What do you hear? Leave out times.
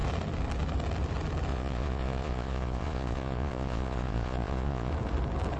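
Space Shuttle launch roar from its solid rocket boosters and main engines: a loud, steady, deep rumble with a crackling edge during ascent.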